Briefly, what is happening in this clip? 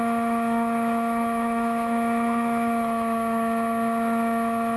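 Bixler foam RC plane's electric motor and propeller running at steady cruise throttle, heard from a camera on the plane: a steady, unchanging whine.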